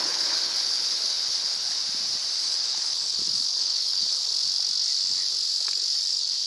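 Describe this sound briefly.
A steady, high-pitched chorus of insects, unbroken throughout.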